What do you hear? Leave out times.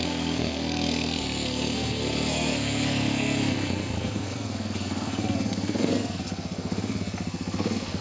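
1991 Honda Fourtrax 300 4x4 ATV's single-cylinder four-stroke engine running.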